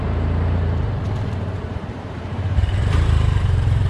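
Small motorcycle engine running with a steady low pulsing, growing louder about three seconds in.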